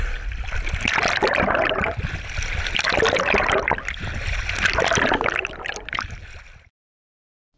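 Water splashing and sloshing, with irregular sharp splashes through it, fading out near the end.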